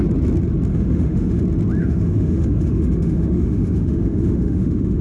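Steady low rumble inside the passenger cabin of a Boeing 737-800: its CFM56-7B jet engines and the airflow over the airframe.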